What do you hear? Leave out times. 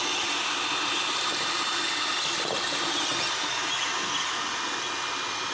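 Creality Ender 3 Pro 3D printer running mid-print: a steady hiss from its cooling fans with faint steady motor tones.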